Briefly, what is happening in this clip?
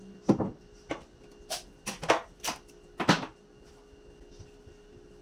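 Irregular knocks and clatter of kitchen items being handled and set down during cleaning.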